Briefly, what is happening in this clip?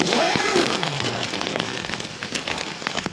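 Rain falling steadily, a dense patter of close drops.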